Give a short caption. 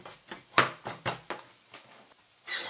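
Scattered clicks and knocks from hands handling and opening the plastic case of a 1963 Geloso G257 reel-to-reel tape recorder, with the clear lid coming off.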